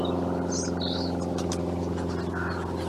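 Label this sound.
crow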